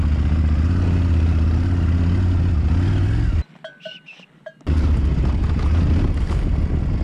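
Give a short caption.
KTM 790 Adventure S's parallel-twin engine running steadily under way on a rocky dirt trail, over a steady rush of wind and tyre noise.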